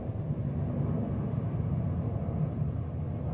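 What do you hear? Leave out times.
A steady low rumble.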